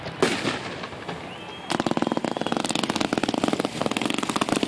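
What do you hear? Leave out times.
Fireworks display: aerial shells going off with sharp bangs.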